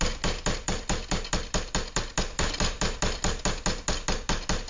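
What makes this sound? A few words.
hammer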